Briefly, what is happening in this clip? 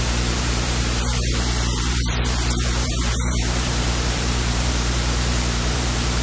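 Steady hiss and static with a low mains hum, unchanging throughout: electrical noise in the recording.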